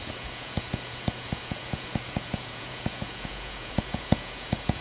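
Stylus clicking and tapping on a tablet screen during handwriting: an irregular quick series of short clicks, about four or five a second, over a faint steady hum.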